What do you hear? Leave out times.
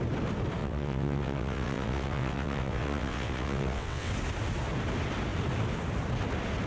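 Steady wind rush over the camera microphone of a Kawasaki Ninja 400 motorcycle riding at road speed, an unbroken noise heaviest in the low end.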